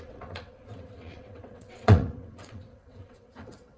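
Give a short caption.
Electrolux LAC17 top-loading washing machine agitating a load of jeans with its impeller.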